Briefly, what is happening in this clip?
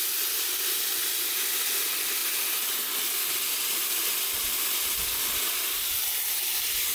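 Garden hose spray nozzle hissing steadily as water sprays into a plastic bucket of chicken and rabbit manure, churning it up.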